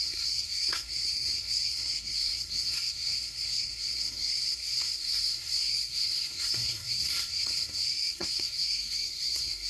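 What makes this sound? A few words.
insects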